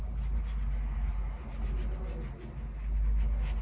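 A watercolour brush stroking across sketchbook paper: a run of soft, short scratchy strokes over a low steady hum.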